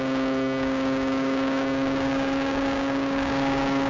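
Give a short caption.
Electric motor of a Modelhob Escuela model plane in flight, heard through the FPV onboard audio as a loud, steady whine.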